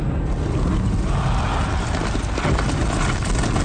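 Hoofbeats of a field of racehorses galloping on a dirt track, loud and dense with a deep rumble beneath, the strikes growing sharper and more crowded in the second half.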